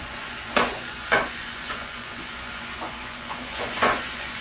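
Food sizzling steadily in a hot frying pan, with three sharp knocks of a utensil against the pan, two close together about a second in and one near the end, plus a few fainter ticks.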